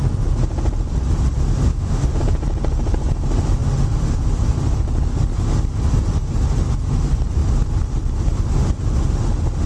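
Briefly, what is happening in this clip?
Robinson R44 helicopter in flight heard from inside the cockpit: loud, steady engine and rotor noise, mostly a deep rumble with a hiss above it.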